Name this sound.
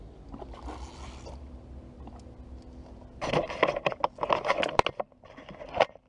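fishing gear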